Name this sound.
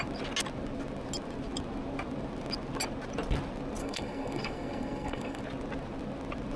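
arc welder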